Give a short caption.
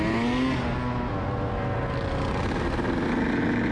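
Dirt bike engine running under way, its pitch rising and falling as it revs.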